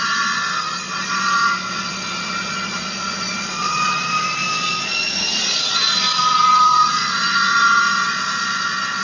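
Table saw running with a steady whine, its blade ripping thin strips off a small hardwood block.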